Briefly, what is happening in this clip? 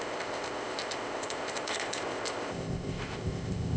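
Scattered sharp clicks and clinks of a hex key and small steel parts as the bolts of a web guide's linear raceway carriage are undone and the carriage is taken off its metal base plate.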